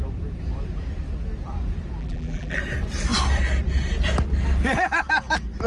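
Men shouting and whooping in excitement inside a car cabin, over the car's low steady rumble. There is a single sharp smack a little after four seconds in, and the loudest, highest yells come in the last second.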